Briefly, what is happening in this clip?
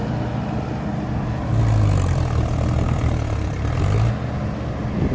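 Mahindra Yuvo 585 tractor's four-cylinder diesel engine working under load, towing a fully loaded trolley across a field.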